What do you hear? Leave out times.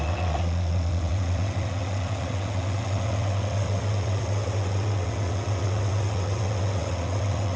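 Truck-mounted borewell drilling rig running steadily with a deep engine and compressor hum.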